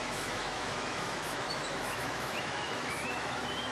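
Dense motorbike and car traffic heard from a slowly moving scooter in the thick of it: a steady, unbroken rush of engines and street noise.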